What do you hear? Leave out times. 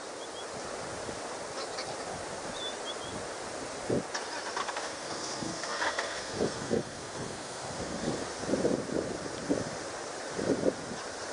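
Outdoor ambience of wind and wind noise on the microphone, with scattered short knocks and a few faint high chirps.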